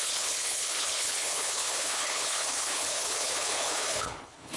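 Kitchen tap's pull-out spray head running water onto boiled pig brain in a stainless steel colander in the sink, a steady rush that stops abruptly about four seconds in as the tap is turned off, followed by a few small knocks.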